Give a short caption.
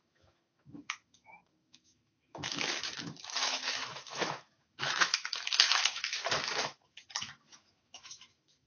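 Wrappers of small fruit chews crinkling and tearing as they are unwrapped by hand.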